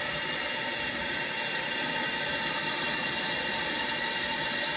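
Water running steadily with an even hiss as a home-brew header tank fills, pushing air out through a plate chiller.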